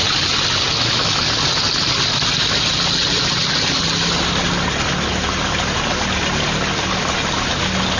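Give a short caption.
Water trickling steadily in an aquaponics system.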